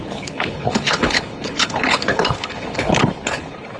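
Irregular clicks and rattles, with a few stronger low thumps about three seconds in: handling and riding noise picked up by a GoPro held in the hand on a moving bicycle.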